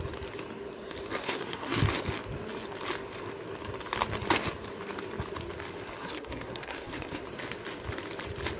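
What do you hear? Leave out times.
Plastic courier mailer bag crinkling and rustling as it is handled and torn open by hand.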